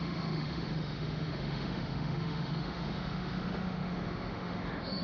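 Small motorcycle engine running steadily at low speed, its pitch rising and falling slightly about halfway through.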